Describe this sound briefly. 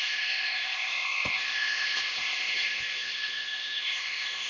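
Zimo sound decoder in a TT-scale BR 131 model locomotive playing its diesel engine sound through the small onboard speaker: a steady running drone with a high whine, swelling and easing slightly, and one click late on.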